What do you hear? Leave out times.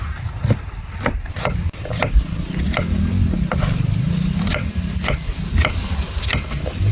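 Chef's knife chopping green bell pepper on a wooden chopping board.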